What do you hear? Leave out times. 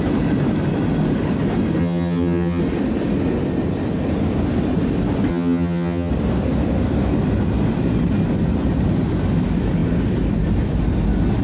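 Freight train cars rolling past close by: a steady loud rumble and rattle of steel wheels on the rails, with a brief high squeal late on.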